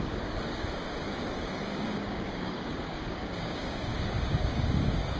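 Surf breaking on a sandy beach, a steady rush of noise, with wind rumbling on the microphone and a louder swell about four and a half seconds in.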